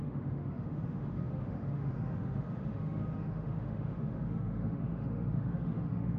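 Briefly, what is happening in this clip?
Steady low rumble of a car driving on a wet road, engine and tyre noise heard from inside the cabin.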